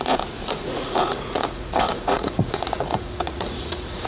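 Hands pressing and rubbing along a polyurethane rear diffuser to seat its adhesive tape against the car bumper: faint, irregular light taps and rubbing sounds, about a dozen in a few seconds, over a faint low hum.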